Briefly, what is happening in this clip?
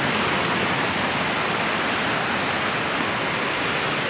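Ocean surf and wind on the microphone, an even, steady rush of noise.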